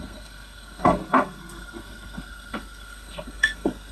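A metal spoon clinking against a tin or dish: two sharp clinks in quick succession, followed by a few lighter taps.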